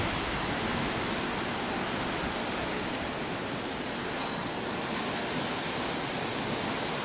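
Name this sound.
surf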